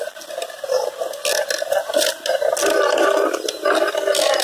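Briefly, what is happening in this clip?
Radio-controlled scale crawler driving slowly over dirt.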